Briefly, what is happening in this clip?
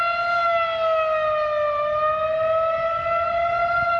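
Federal Signal 2001-130 rotating electromechanical warning siren on a fast wail.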